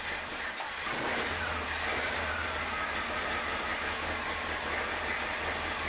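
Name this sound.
car engine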